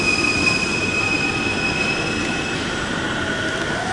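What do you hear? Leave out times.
Steel train wheels squealing on the rails: thin, high-pitched tones that break off and start again, over the low rumble of a train running.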